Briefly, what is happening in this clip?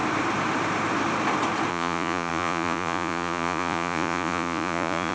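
Steady, unbroken drone of fire apparatus engines running at the fire scene.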